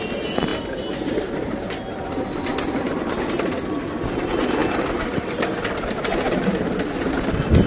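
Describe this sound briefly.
A loft full of domestic pigeons cooing steadily together, with wings flapping now and then as birds take off and land on the perches.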